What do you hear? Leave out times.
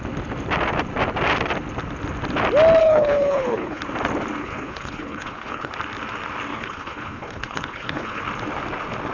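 Wind buffeting the microphone of a camera on a moving Blokart land yacht.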